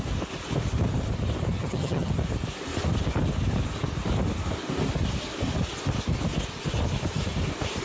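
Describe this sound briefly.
Wind buffeting the microphone at the open window of a moving train, in irregular low gusts, over the running noise of the train.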